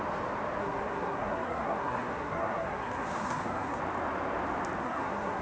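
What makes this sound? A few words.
ambience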